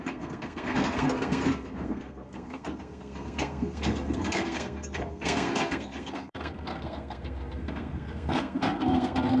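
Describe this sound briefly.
Tracked excavator's diesel engine running under load while its toothed bucket scrapes and digs into rocky earth, with stones grinding and clattering.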